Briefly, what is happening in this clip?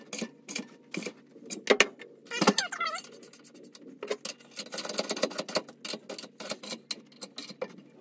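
Hand socket ratchet clicking in quick runs of strokes, with short pauses between them, as a bolt is tightened down on a steel hitch frame.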